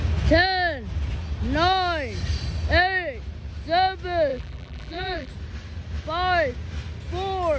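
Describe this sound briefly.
BNSF freight train's covered hopper cars rolling past with a steady low rumble and wheel noise.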